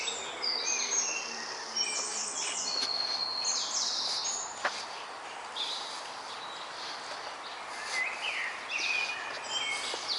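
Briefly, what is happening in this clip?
Woodland songbirds singing and calling together: many overlapping high chirps, trills and whistled phrases from several birds at once.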